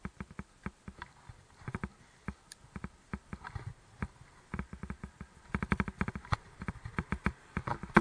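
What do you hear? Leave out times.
Irregular clicks, knocks and rattles from a Raleigh Mustang Elite mountain bike being handled and moved.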